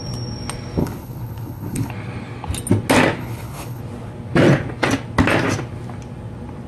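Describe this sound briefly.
Light clicks, taps and scrapes of small plastic and metal phone parts and a precision screwdriver being handled while an LG G5's battery module is taken apart.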